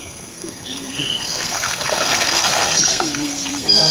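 Water trickling and splashing as people wade in a river and a wet cast net is lifted dripping from the water. A few short, high arched calls sound over it, the loudest about three and a half seconds in.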